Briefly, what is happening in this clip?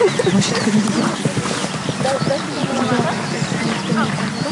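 Indistinct chatter of spectators' voices in the open air.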